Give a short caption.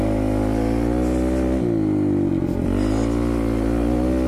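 Kawasaki KLX110L pit bike's small four-stroke single-cylinder engine running under throttle, its pitch rising and falling as the rider opens and rolls off the throttle.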